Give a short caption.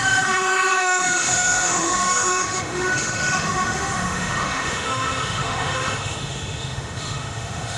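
Many horns honking in long, overlapping held tones over the running of a dense crowd of motorbikes.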